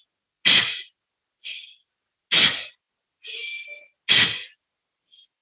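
Surya Kriya breathing through one nostril: three sharp, loud forced exhales about two seconds apart, each with a fist thumping the chest, and quieter sniffed inhales between them.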